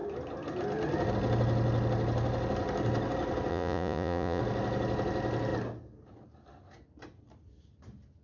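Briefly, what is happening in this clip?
Electric sewing machine stitching a long seam.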